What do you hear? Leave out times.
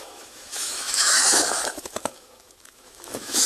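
Clothes and body scraping and rustling against rock in a tight cave squeeze.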